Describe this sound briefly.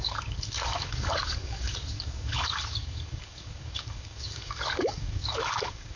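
Hands and bare feet squelching and sloshing in shallow muddy water while digging through the mud, with irregular small splashes and drips.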